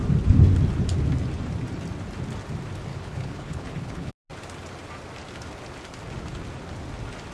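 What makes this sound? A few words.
thunderstorm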